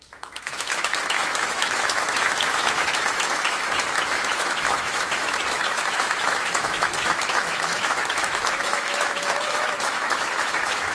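Audience applauding: after a brief hush, clapping starts about half a second in and then holds steady.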